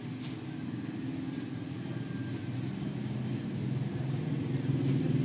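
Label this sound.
vehicle engine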